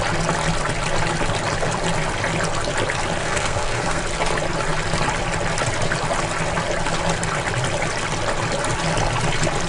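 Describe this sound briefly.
Steady trickling water.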